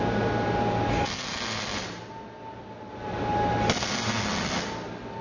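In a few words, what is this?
welding arc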